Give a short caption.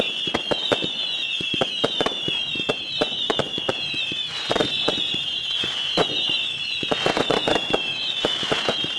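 A firework battery firing a long, unbroken run of whistling shots.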